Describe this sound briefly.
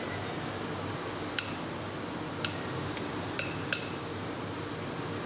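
A spatula clinking against a glass mixing bowl as thick cake batter is scraped out into a baking tin. There are four sharp, ringing clinks, the last two close together, over a steady background hum.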